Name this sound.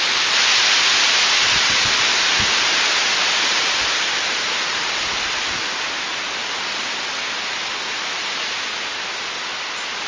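wind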